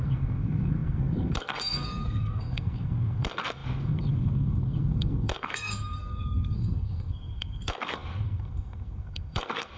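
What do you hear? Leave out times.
Glock 34 9mm pistol firing at steel plates.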